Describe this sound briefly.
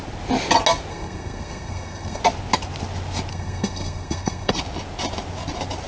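Scattered clinks, knocks and scrapes of bricks and clay stove pipe being handled and shifted at a small brick stove.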